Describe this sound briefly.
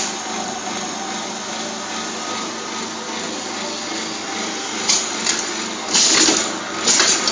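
Pneumatic bottle-filling machine at work: short hisses and clunks from its air cylinders and valves in quick clusters, over a steady machine hum.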